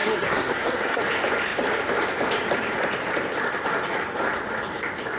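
Audience applauding: dense, steady clapping from many hands that begins to ease off near the end.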